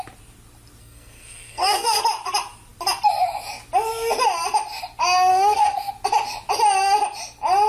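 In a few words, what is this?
baby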